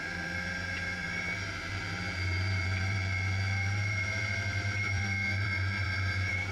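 Steady electrical hum with a thin high whine from a wind-turbine charge regulator switching its wire-wound dump-load resistor. The hum grows louder about two and a half seconds in and wavers after that.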